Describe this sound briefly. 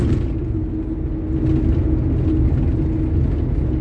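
Steady low engine and road rumble of a truck driving on the highway, heard from inside the cab, with a faint steady tone that comes and goes.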